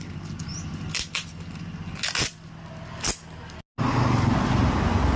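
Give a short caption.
Paper wrapping being ripped off a new motorcycle tyre by hand.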